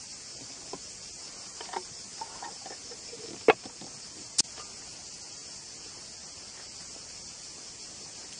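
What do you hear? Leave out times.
Glass jars, a metal ladle and spoons clinking and knocking on a table now and then, a few of the clinks sharp and loud. Behind them runs a steady, high-pitched chorus of insects.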